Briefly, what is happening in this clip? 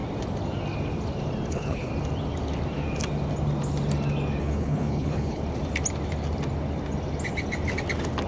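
A red-bellied woodpecker's bill knocking into a bowl of seed and suet, a few sharp, irregular clicks. Under them is a steady outdoor background hiss with faint, short bird chirps scattered throughout.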